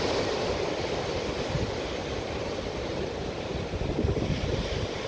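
Sea surf breaking and washing over coastal rocks in a continuous rush, with wind buffeting the microphone.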